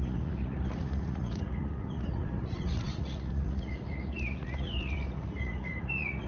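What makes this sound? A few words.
thunder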